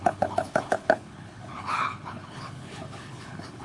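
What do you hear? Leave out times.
A steel cleaver chopping dried red chillies on a wooden chopping board.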